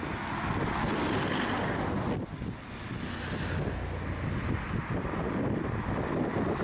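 Two cars passing close by one after the other: a Peugeot 406 estate team car with a bicycle roof rack, then a Peugeot hatchback. Their engine and tyre noise swells with each pass, with a short lull between the two about two seconds in.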